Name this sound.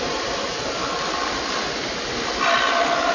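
CNC router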